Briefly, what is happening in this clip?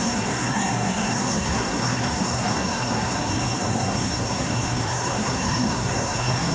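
Cyclotherm boilers running: a loud, steady mechanical roar with a low hum and a thin, constant high whine.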